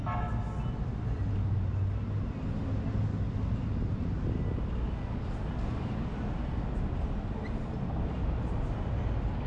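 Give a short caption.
A rail train rumbling past in street traffic.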